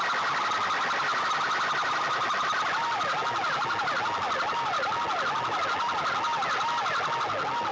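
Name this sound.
horn loudspeaker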